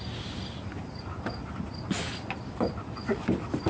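Saint Bernard puppy and Labrador wrestling on a wooden deck: scuffling with several sharp knocks of paws and bodies on the boards, loudest in the second half. Crickets chirp steadily in the background.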